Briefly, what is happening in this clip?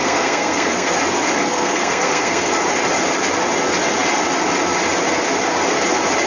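CSJ-B rubber coarse crusher running, a loud, steady mechanical clatter with a constant hum and no change in level, typical of the machine crushing rubber.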